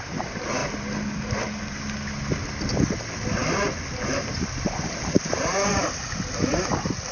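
Small radio-controlled boat's motor running out on the water, holding a steady pitch for a couple of seconds, then rising and falling a few times as the throttle changes. Wind buffets the microphone throughout.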